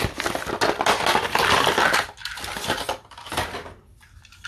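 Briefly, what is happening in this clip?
Cardboard toy packaging being torn and peeled apart from its clear plastic blister, crinkling and tearing in irregular bursts.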